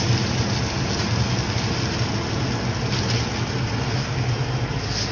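Urad dal batter ball (bhalla) deep-frying in hot oil in a kadhai: a steady sizzle and bubbling, over a low steady hum.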